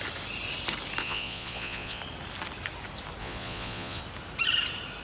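Several birds giving short high chirps and whistles at intervals, over a steady high-pitched insect hum.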